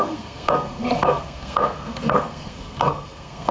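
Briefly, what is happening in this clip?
Kitchen knife chopping shiitake mushrooms on a wooden cutting board.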